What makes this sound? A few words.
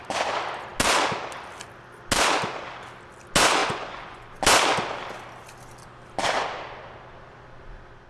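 pistol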